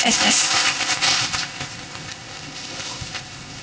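A person laughing in quick repeated bursts that end about half a second in. Faint rustling and steps in dry leaves follow, then it settles to near quiet.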